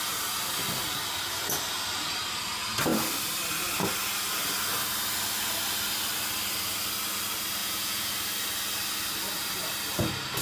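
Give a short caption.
Multi-spindle line boring machine running with a steady hiss, broken by a handful of sharp knocks.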